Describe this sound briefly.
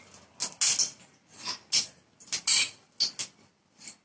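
Ghee melting in a preheated nonstick frying pan, giving a run of short, separate crackles and spits with quiet gaps between them.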